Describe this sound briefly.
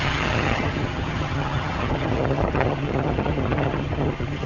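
Steady road and engine rumble from a moving vehicle.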